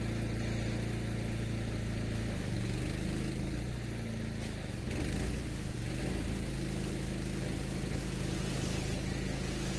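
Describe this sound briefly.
Honda GX390 single-cylinder engine running a pressure washer fitted with a freshly replaced pump, with the hiss of the water jet from the spray wand.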